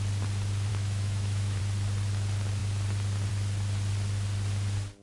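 Steady hiss and low hum of an old newsreel sound-on-film soundtrack with no one speaking. Near the end the noise cuts out suddenly to near silence.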